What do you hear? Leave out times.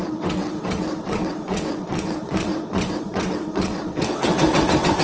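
CNY E960 computerised embroidery machine stitching out a design.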